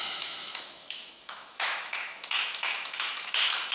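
Hand claps at a steady beat, about three a second, each ringing briefly in the hall, growing louder toward the end.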